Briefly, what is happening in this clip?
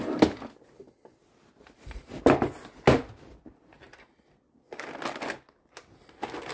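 Rummaging through a wooden box of tools and small parts.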